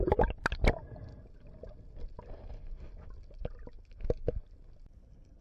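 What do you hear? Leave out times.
Muffled water sloshing and gurgling around a waterproof camera on a speargun, at the surface and underwater.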